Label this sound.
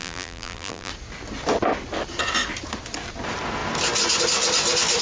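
sandpaper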